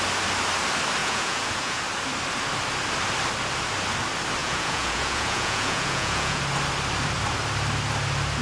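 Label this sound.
noise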